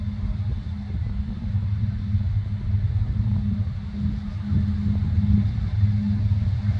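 Krone BiG M 450 self-propelled mower's diesel engine running under load while mowing green rye, a steady deep drone that swells and eases slightly.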